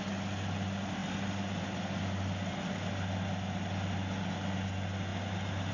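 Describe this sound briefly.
Kubota DC70 Plus combine harvester's diesel engine running steadily at working speed while it cuts and threshes rice, a loud continuous low drone with the harvester's machinery whirring over it.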